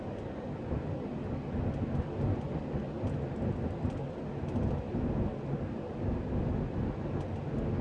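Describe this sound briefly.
Road noise inside a car's cabin at expressway speed: a steady low rumble of tyres and engine.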